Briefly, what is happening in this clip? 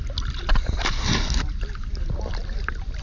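A few sharp splashes as divers step off a dive boat's stern.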